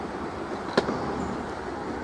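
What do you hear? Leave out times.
Forest ambience.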